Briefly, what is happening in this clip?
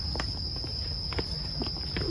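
Steady high-pitched insect chorus drone, with scattered light clicks over a low background rumble.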